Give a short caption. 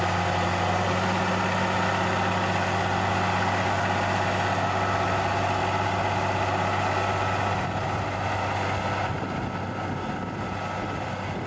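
Tractor diesel engine running steadily.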